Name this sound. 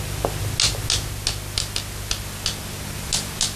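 footsteps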